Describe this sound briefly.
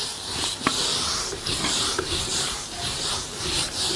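Duster wiping marker writing off a whiteboard.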